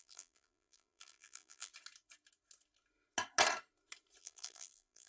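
Foil trading-card pack wrapper crinkling and rustling as it is cut and handled. About three and a half seconds in comes a loud metal clatter, two quick hits, as the scissors are set down on the table.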